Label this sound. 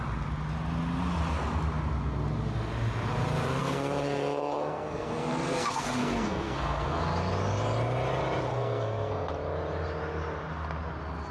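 car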